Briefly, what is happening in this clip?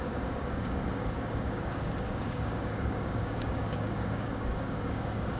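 Steady cabin noise of a McDonnell Douglas MD-88's rear-mounted Pratt & Whitney JT8D turbofans at low, idle-taxi power as the jet taxis and lines up on the runway, a constant low drone with a few faint clicks and no spool-up.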